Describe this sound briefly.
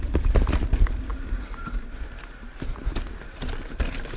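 A mountain bike rolling fast down a dry dirt singletrack. The tyres crunch over dirt and fallen leaves, and the bike rattles and knocks over bumps.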